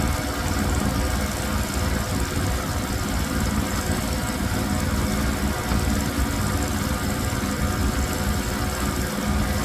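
Pressure washer running steadily: a small engine's drone under the hiss of the water jet spraying a soaked rug.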